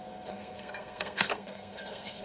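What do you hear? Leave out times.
Hot-stamping hologram press humming steadily.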